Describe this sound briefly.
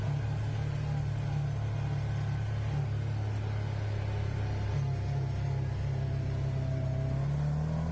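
Off-road vehicle engine running under way on a sandy trail, heard from inside the vehicle.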